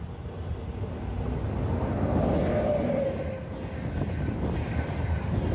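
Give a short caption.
An electric locomotive-hauled express with LHB coaches passes close at speed.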